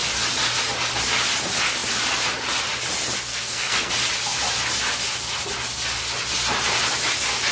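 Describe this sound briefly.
Dog grooming blower dryer running steadily, its hose blasting air over an American bully puppy's coat to dry it: a loud, even rushing hiss over a faint low motor hum.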